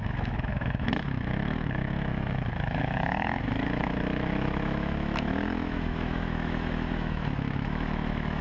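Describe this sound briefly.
Dirt bike engine running hard on a rough trail.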